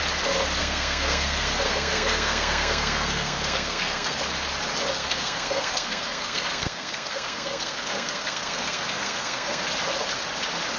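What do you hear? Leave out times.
Heavy rain falling steadily onto a paved street and puddles.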